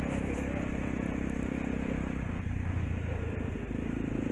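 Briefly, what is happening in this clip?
Single-cylinder Honda dirt bike engine running under way, revving up and down with the throttle.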